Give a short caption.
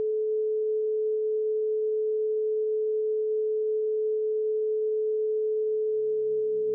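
A steady pure tone at about 432 Hz, held unchanged.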